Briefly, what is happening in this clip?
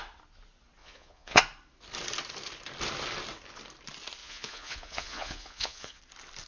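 A plastic mailer bag crinkling as it is handled and cut open with scissors, with scattered sharp clicks and taps.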